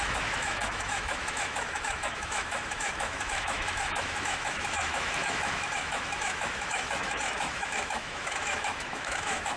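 Electric starter cranking the air-cooled engine of a homemade rat-rod ATV on a cold start with the choke on. The engine turns over steadily in rapid pulses without catching, and the cranking stops near the end; the battery is running down.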